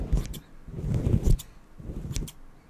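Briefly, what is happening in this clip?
Close-up mock-haircut sounds on a furry microphone windscreen: irregular snips and clicks with rubbing, in uneven bursts.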